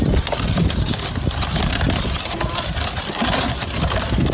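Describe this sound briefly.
Small wooden cart drawn by two rams rolling over a dirt road: a rumble with irregular knocks from its solid wooden wheels and the animals' hooves.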